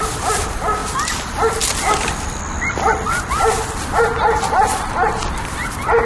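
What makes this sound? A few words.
animal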